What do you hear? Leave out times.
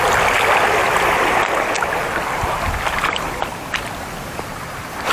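Small sea waves washing over the shallows at the water's edge, in two long surges that rise and fade.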